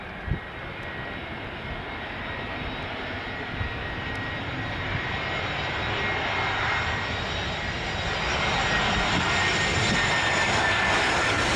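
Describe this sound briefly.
Airbus A320's CFM56 jet engines on a landing approach.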